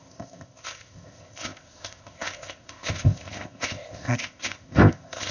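Blue fluffy slime being stretched and squeezed in the hands, giving irregular small sticky clicks and pops that come thicker and louder in the second half.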